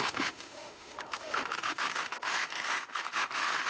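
A plastic freezer ice drawer pulled open, then a hand digging through the ice cubes, which clatter and scrape against each other and the bin in quick, irregular runs for most of the time.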